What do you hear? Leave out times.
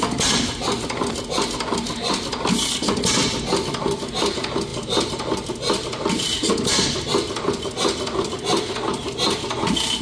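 Fairbanks-Morse 6 hp Type H hit-and-miss engine running on propane.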